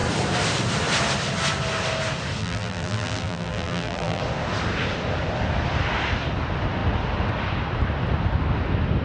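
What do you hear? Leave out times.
Boeing 747-8F freighter's four GEnx turbofans at takeoff power: a loud, steady jet rumble with a high engine whine.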